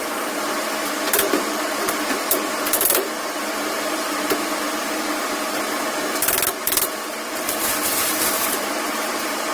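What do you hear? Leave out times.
Plastic panels and connectors of a cube-style wardrobe being handled and fitted together: sharp clicks and knocks in small groups.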